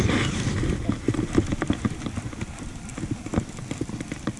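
Irregular knocks and slaps on a fishing boat, several a second, over a low rumble of wind on the microphone.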